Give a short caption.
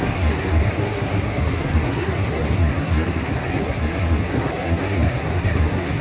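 Steady rush of a muddy river pouring over the rock ledges and rapids of a waterfall, with a heavy low rumble underneath.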